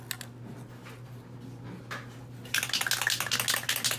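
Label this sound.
spray can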